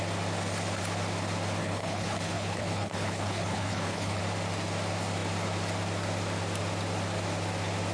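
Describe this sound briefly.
Steady low electrical hum with a faint even hiss, holding level and pitch throughout.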